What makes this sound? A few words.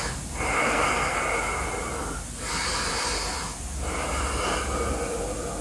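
breathing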